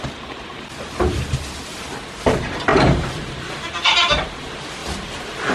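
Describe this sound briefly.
Young goats bleating several times in short calls.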